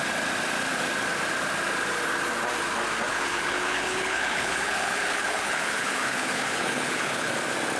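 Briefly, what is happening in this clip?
Mercedes-Benz Axor tractor-trailer hauling precast concrete up a steep hill, its diesel engine running steadily under heavy load.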